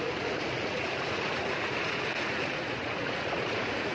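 Fast-flowing brown floodwater rushing past a riverbank: a steady, even rush of water.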